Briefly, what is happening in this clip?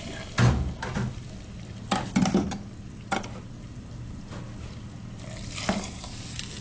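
Pots and metal utensils being handled in a busy kitchen: a long run of irregular clinks and knocks.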